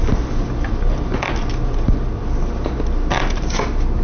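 Oracle cards being handled and a card drawn from the deck: a few short, light clicks and snaps of card stock, the sharpest near the end.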